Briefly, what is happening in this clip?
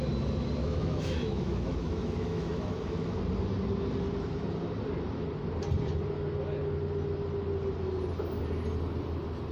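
Cabin sound of a 2007 New Flyer D40LFR diesel city bus under way: a steady drone of engine and road rumble, with the engine note drifting up and down. Four sharp clicks or rattles are spaced through it.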